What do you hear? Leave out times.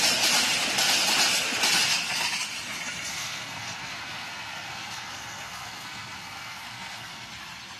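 Hitachi HBU-20 diesel locomotive approaching with a steady engine drone.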